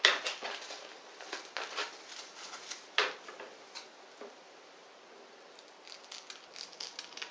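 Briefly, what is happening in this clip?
Scissors snipping a sheet of dried nori seaweed into thin strips: several runs of quick snips with short pauses between.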